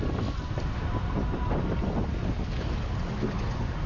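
Steady wind rumble buffeting the microphone aboard a fishing boat at sea, with wave and boat noise underneath. A faint thin whine sounds briefly near the start.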